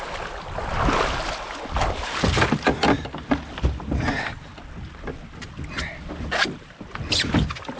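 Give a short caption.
Shallow river water rushing through a riffle, with splashing as a person wades through it towing a loaded canoe on a rope.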